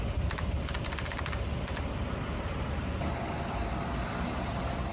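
Sharp clicks: two about half a second in, a quick run of about eight a second later, and one more near two seconds in, over a steady low rumble.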